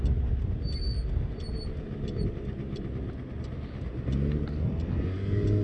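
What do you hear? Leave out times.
50cc scooter engine pulling away.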